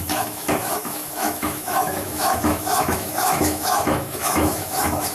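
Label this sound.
stirring spoon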